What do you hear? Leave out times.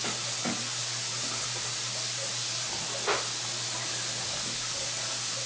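Steady hiss over a low hum, the room tone of the recording.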